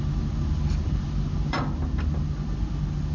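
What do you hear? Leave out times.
Steady low hum of a ship's machinery running, with a few sharp knocks.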